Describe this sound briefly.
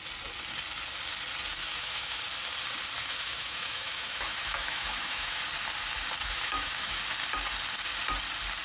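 Bacon pieces frying in a nonstick pan. A hiss of sizzling builds up and holds steady.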